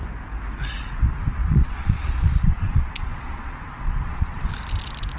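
Wind buffeting the microphone in uneven low rumbling gusts over a faint steady hiss, with a few faint ticks.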